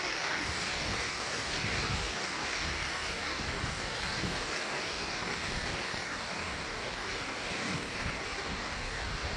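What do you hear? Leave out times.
Steady rush of water past a homemade bamboo kayak under way, mixed with wind noise on the microphone.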